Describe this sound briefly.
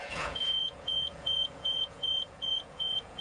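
Yamaha DY34 boat's inboard engine being started at the helm.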